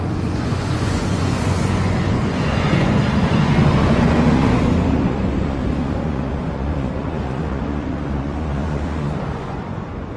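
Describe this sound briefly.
Busy city-intersection traffic: a continuous din of cars, trucks and buses idling and pulling away.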